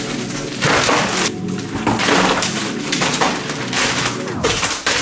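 Plastic packaging and paper crinkling and rustling in irregular bursts as a cardboard meal-delivery box is unpacked by hand.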